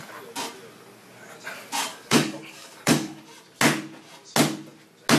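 The base of a wine bottle banged repeatedly against a thick book held flat on a wall: a few light knocks, then six hard thuds about three-quarters of a second apart. Each blow works the cork a little further out of the neck.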